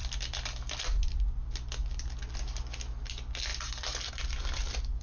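Foil Pokémon booster pack wrapper crinkling and tearing as it is opened, in bursts of sharp crackles, over a steady low hum.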